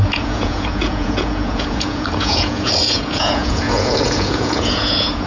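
Close-miked mukbang eating sounds: a sharp bite right at the start, scattered small chewing clicks, then sipping and swallowing from a glass in the second half, over a faint steady hum.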